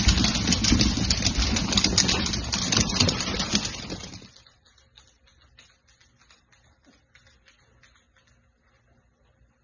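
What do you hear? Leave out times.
Miniature dachshund puppies running on a tile floor, many claws clicking rapidly over a loud rushing noise.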